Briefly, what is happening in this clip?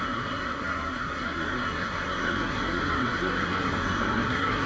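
Motorcycle engine under way on the road, with a steady rush of wind and road noise. The engine note falls away early.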